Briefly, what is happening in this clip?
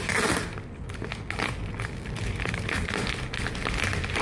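Bouquet wrapping material crinkling and rustling as it is folded and handled.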